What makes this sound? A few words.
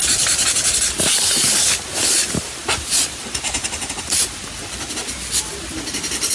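marker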